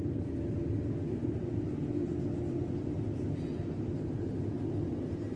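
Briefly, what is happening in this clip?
Steady low mechanical rumble with a faint even hum, typical of tea factory machinery running.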